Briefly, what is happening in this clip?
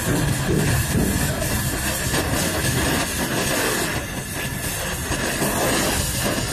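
A steady hiss that shifts slightly in strength but never stops.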